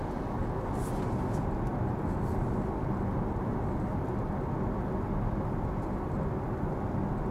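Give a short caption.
Steady road noise of a Porsche Taycan Turbo S cruising at a constant speed: an even rumble of tyres and wind with no engine note, the car being electric.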